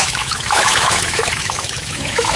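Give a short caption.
Wet mud and water splashing and dribbling in irregular bursts as stinging catfish are scooped out of shallow pond mud by hand and with metal bowls.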